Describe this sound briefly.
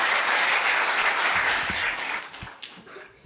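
A small audience applauding.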